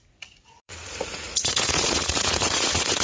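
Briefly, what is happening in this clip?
Lumps of charcoal clicking and knocking against each other as they are stacked around a burning paper towel in a clay coal stove, with light crackling.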